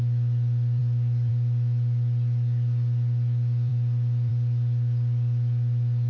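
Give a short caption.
Steady low electrical hum with a stack of overtones. It holds one unchanging pitch and level throughout.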